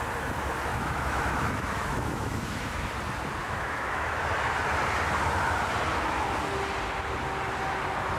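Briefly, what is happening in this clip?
Twin-engine jet airliner on final approach: steady jet engine noise with a few faint whining tones, under gusty storm wind buffeting the microphone.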